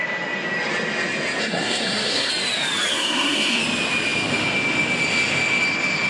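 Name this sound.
jet aircraft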